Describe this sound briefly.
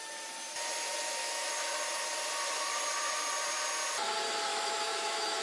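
Plastic knocks and clicks as a hose is fitted to a Ridgid shop vac with a Dustopper cyclone separator on a bucket.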